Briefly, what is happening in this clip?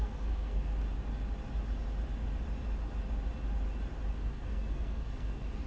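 A freight train of tank cars rolling steadily past, heard muffled from inside a car as a constant low rumble.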